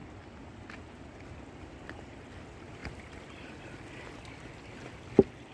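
Steady rushing of running water from a stream or waterfall, with a few faint taps and one sharp knock about five seconds in.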